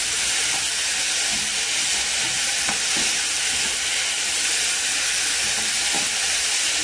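Browned rice with freshly added diced tomato and green chile sizzling steadily in hot oil in a non-stick frying pan, stirred with a plastic spoon that scrapes the pan lightly a few times.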